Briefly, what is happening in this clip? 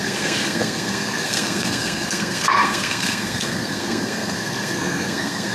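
A steady hiss.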